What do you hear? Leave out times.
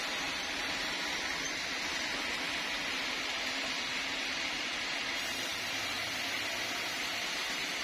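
Band sawmill running with a steady, even whir that does not break or change.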